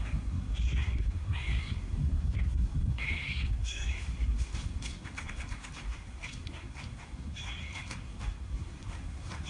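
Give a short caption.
A bird in the trees giving short, harsh, falling calls, singly and in pairs.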